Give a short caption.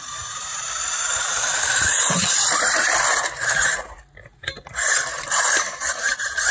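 Small electric RC truck running on asphalt: motor whine and tyre noise rise as it speeds up and comes closer.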